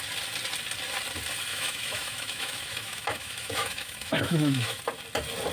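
Sardines and garlic sizzling in a frying pan over a gas flame, stirred with a metal spatula that clicks sharply against the pan a few times. A short falling tone comes about halfway through.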